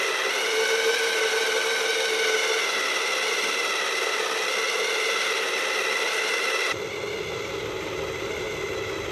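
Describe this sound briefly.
Small electric drive motor and plastic gears of a 1:12-scale toy RC Porsche Cayenne whining steadily as its wheels spin in place, the car held by a tether for a burnout.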